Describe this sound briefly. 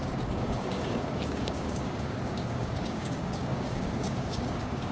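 Steady rain falling, with separate drop hits clicking over the rush.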